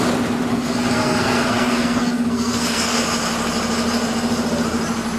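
Ashok Leyland truck's diesel engine running steadily at idle speed as the truck creeps forward onto the wash bay.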